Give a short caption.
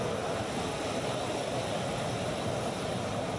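Boeing 737-400's two CFM56-3 turbofan engines at taxi power: a steady jet whine with a rushing noise.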